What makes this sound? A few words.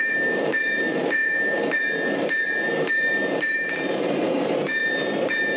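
hammer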